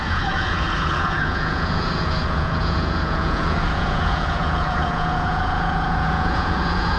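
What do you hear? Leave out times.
Go-kart engine running hard at speed.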